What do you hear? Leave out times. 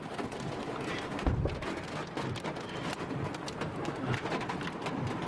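Pea-sized hail and heavy rain pelting a truck's cab roof and windows, heard from inside the cab as a dense, steady patter of countless small hits.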